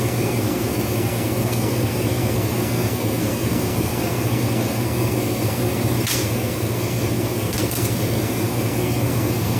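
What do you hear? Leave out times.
A vehicle engine idling with a steady hum.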